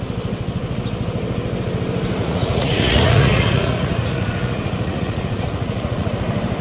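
Motor scooter engine passing close by, loudest about two and a half seconds in and then fading as it rides off, over a steady low hum of engines at the intersection.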